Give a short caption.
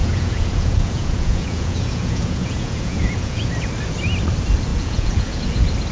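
Outdoor ambience.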